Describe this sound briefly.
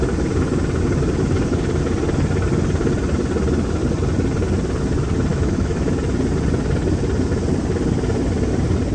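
Steady outdoor rumbling and rushing noise, heavy in the low end.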